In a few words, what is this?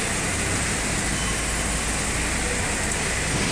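laser cutter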